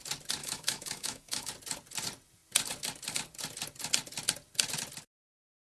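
Typewriter typing: a rapid run of key strikes with a brief pause about two and a half seconds in, cutting off abruptly a little after five seconds.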